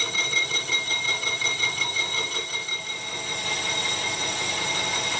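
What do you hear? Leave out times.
Metal lathe spinning up and facing the side of a model traction engine's final drive gear ring to thickness, the tool cutting with a steady high whine.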